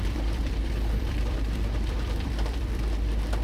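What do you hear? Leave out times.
Rain pattering on a car's windshield, heard from inside the cabin as many small ticks over a steady low rumble from the car.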